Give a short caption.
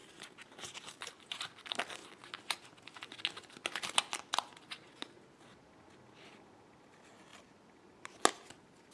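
Plastic and paper packaging of iPhone EarPods handled and pulled apart by hand: irregular crinkling and tearing rustles.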